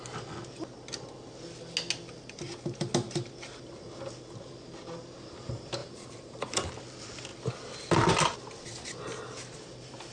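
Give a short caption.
Irregular light clicks and knocks of hand tools and wiring accessories being handled.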